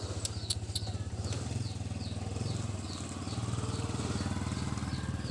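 A small engine running steadily at idle with a low, fast pulse. A high chirp repeats a little over twice a second, and three sharp clicks come about half a second in.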